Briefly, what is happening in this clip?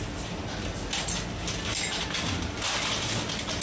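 Metal fishing spoon lures clinking against each other and rustling in a plastic bag as they are handled, in irregular light clicks and jingles.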